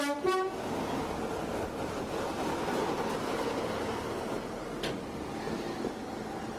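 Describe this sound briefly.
Two diesel-electric locomotives, a Class 47 and a Class 45 'Peak', working under power side by side, their engine noise mixed with the steady rumble of the carriage wheels on the rails, heard from a carriage window.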